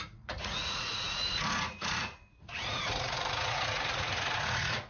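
Cordless impact wrench running in the bolts that mount a front traction bar to the car's cross-member points. It runs in several bursts of a few seconds each, with a steady motor whine.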